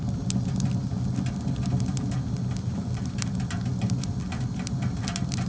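Birch logs burning in a Grizzly Bushcraft wood-burning stove: irregular sharp crackles and pops over a steady low rumble of the fire.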